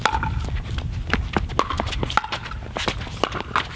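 Pickleball rally: paddles striking a hard plastic pickleball, a sharp pop about once a second, with quieter clicks and taps in between.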